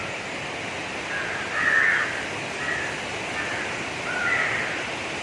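Several short bird calls, the loudest about one and a half seconds in, over a steady outdoor hiss.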